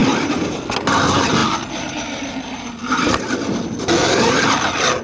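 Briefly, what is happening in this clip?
R/C monster truck driving and jumping on a dirt course with ramps: a steady din of its drivetrain and tires scrabbling on dirt.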